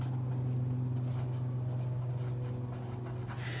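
Pen writing on spiral-notebook paper: faint, irregular scratching strokes as a short heading is written, stopping about three and a half seconds in.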